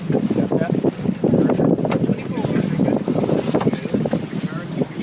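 Wind buffeting the microphone in a sailboat's cockpit, heard as irregular low thumps and rustles over a steady low hum.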